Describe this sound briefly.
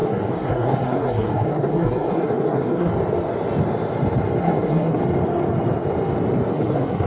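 Steady wind and road noise from an electric motorbike riding at speed, with a faint steady whine under it.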